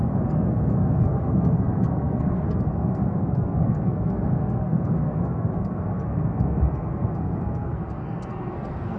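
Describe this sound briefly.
Steady road noise inside a moving car: a low rumble of tyres and engine at speed, easing slightly as it goes.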